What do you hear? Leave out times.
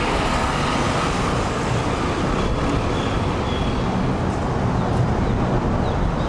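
Steady road-traffic noise, a constant rumble and hiss, with a few faint, short high-pitched calls over it now and then.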